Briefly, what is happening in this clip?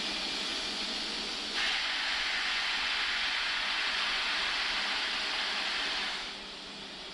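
Long hiss of compressed air venting from the air system of a standing SNCF electric locomotive.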